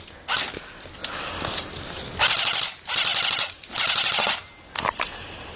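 Airsoft gun firing three short full-automatic bursts, each a rapid, even clatter of shots lasting about half a second, with a few single sharp clicks before and after.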